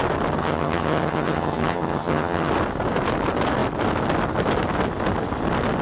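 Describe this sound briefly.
Wind rushing over the microphone together with the running noise of an express train's coaches at speed, a steady rumble with irregular wheel-on-rail clicks, heard from the side of the moving train.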